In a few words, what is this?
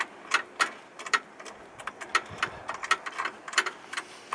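ratchet wrench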